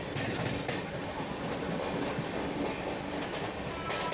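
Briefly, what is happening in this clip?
Express passenger train running on the rails.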